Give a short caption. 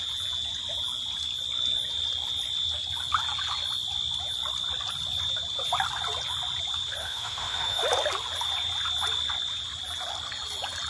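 Small forest stream trickling and gurgling over stones at night, under a steady high-pitched night chorus that keeps up one unbroken tone.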